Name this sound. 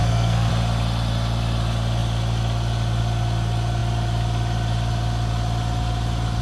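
rice transplanter engine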